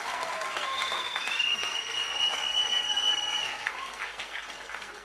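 Audience applauding and cheering, with a long, high, steady whistle starting about one and a half seconds in; the applause dies down near the end.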